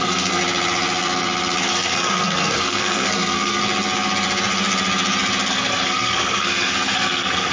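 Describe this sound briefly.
Bowl gouge cutting the outside of a natural-edge wooden bowl spinning on a lathe: a loud, rough cutting noise over the steady hum of the lathe motor.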